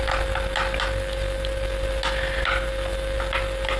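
A metal spoon stirring thick idli batter in a bowl, ticking lightly and irregularly against the bowl's sides a few times a second, over a faint steady hum.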